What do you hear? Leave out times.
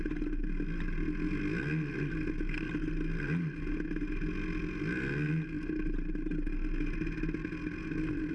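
Enduro motorcycle engine running under way on a woodland trail, its note rising and falling as the throttle is opened and eased.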